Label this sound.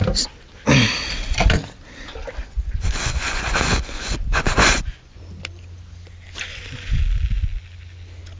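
boat hatch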